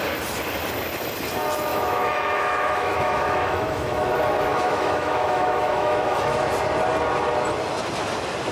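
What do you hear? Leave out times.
Intermodal freight cars rolling past close by, with a steady rumble and clickety-clack of wheels over the rail joints.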